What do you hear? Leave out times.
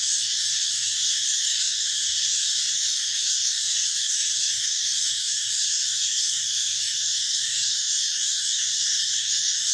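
Dense insect chorus in forest, a loud steady high buzzing in several pitch bands.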